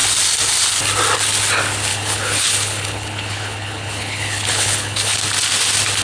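Footsteps crunching and rustling irregularly through dry fallen leaves, over a steady low hum that cuts off near the end.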